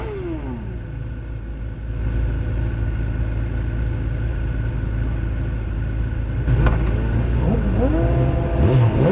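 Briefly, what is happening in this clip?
Racing superbike's engine recorded onboard.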